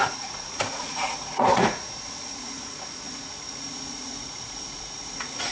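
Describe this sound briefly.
VCR mechanism handling a VHS tape.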